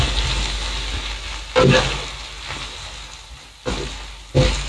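Sliced onion and carrot frying in oil in a pan with a soft sizzle. Three short knocks or scrapes of a utensil against the pan, about two seconds apart, as spices are stirred in.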